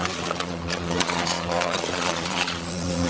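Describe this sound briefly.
Car dismantling machine tearing and crushing the sheet-metal body of a scrap car, with continual crunching, snapping and clattering of metal over the steady hum of its engine.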